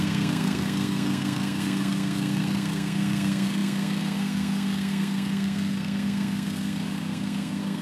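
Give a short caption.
PowerSmart 209cc walk-behind gas mower's single-cylinder four-stroke engine running steadily under load while cutting and bagging grass.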